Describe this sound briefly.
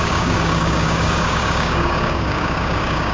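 Boat-yard travel lift's engine idling steadily with a constant low hum.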